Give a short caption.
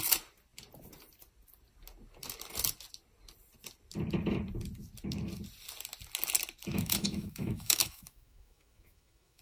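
Foil booster pack and plastic hanger sleeve crinkling and rustling in short, quiet bursts as the pack is slid into the sleeve and pressed flat.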